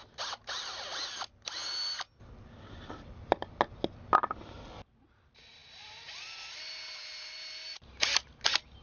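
Yellow DeWalt 20V cordless drill cutting into a 2x6 block, first in several short bursts with a 1¼-inch hole saw, then in one steady run of about two and a half seconds with a twist bit boring a pilot hole through the board, its whine rising and then holding. Scattered clicks come between the two, and two sharp clicks follow the steady run.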